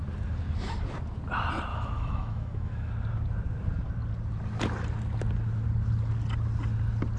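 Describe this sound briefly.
Wind and water noise around a fishing kayak.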